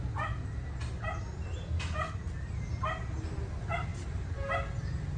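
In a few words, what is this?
dog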